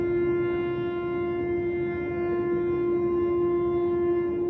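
Train horn sounding one long steady blast of nearly five seconds, cutting off sharply near the end.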